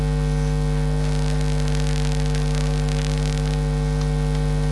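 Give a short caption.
Steady electrical mains hum: one low tone with several higher overtones stacked above it, holding at an even level throughout.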